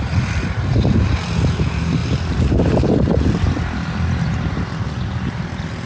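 A low engine drone, swelling louder about a second in and again around three seconds in.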